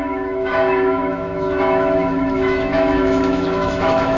Went by the church and heard the bells loud and clear.
It was a beautiful sunny day, with almost no wind.
A lot of the locals and turist alike walking arround in the city.
Recorded with a Sony PCM D100 about 50 meters from the belltower.
sadly there is some traffic and other noice on the recording, but again, that is how it sounds in this spot.
Send me an email if you want it
Bergen, Norway, 18 May 2018, 16:00